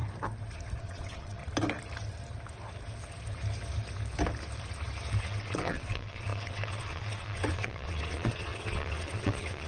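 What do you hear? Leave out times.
Chicken braising in sauce in a cast-iron pot: the liquid simmering while a metal spoon stirs it, clinking against the pot now and then.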